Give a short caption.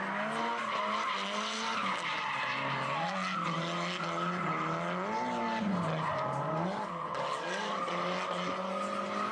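Drift car sliding through a drift: its engine revs high, the pitch dipping and climbing again as the throttle is worked, over the hiss of tyres skidding and squealing on asphalt.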